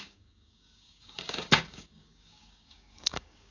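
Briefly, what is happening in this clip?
Sharp plastic clicks and knocks, about a dozen spread irregularly, from handling a Numatic NV200 vacuum cleaner with its motor off: the head's clips are unlatched and the head and cloth filter are lifted off the tub.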